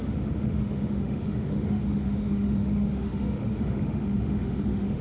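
Cabin noise aboard an Embraer E195-E2 with its Pratt & Whitney PW1900G geared turbofan running on the ground: a steady hum with a constant low drone.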